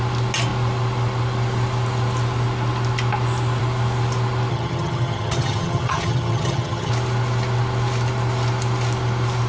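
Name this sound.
cooking utensil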